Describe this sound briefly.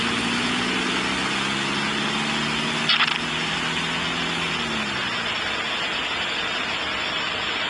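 Boeing 747-400 freighter on final approach.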